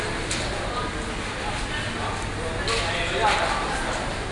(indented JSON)
{
  "title": "Nanjin Road, Shanghai - inside the department store",
  "date": "2013-11-25 16:18:00",
  "description": "The crowd, Walking inside the department store, Footsteps, Traffic Sound, Binaural recording, Zoom H6+ Soundman OKM II",
  "latitude": "31.24",
  "longitude": "121.48",
  "altitude": "9",
  "timezone": "Asia/Shanghai"
}